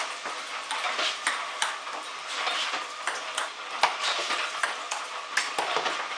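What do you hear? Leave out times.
Table tennis balls clicking in fast succession.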